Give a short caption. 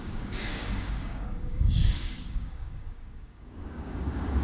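A Madrid Metro Serie 2000A train approaching through the tunnel.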